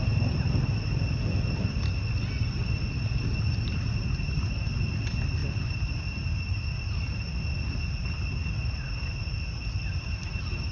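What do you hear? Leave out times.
Steady, high-pitched insect drone that holds one unchanging pitch, over a low outdoor rumble with a few faint ticks and rustles.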